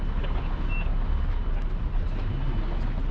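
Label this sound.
siren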